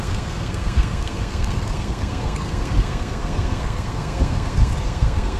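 Water splashing and trickling around a large hooked fish as it is landed and handled, over a steady low rumble of wind on the microphone.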